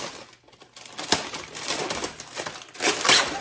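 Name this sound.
plastic wrapper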